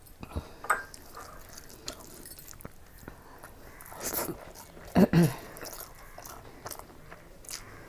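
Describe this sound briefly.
Close-up chewing and mouth sounds of a person eating fried rice with egg by hand, with scattered clicks as the fingers gather rice on a steel plate.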